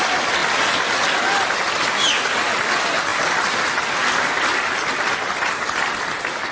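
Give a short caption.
Audience applauding.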